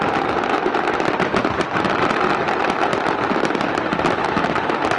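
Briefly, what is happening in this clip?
Fireworks finale: many aerial shells bursting at once in a dense, unbroken crackling and booming barrage.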